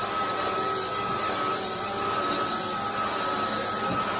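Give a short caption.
A Shark bagless upright vacuum cleaner running steadily with a constant whine.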